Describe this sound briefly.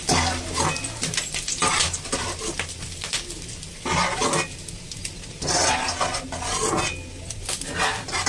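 Gond (edible gum) sizzling and puffing in hot desi ghee in a nonstick kadhai.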